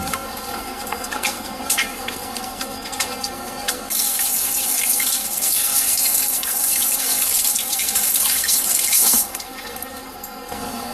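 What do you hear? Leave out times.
Water running from a washbasin tap and splashing over hands during face washing, coming in spells.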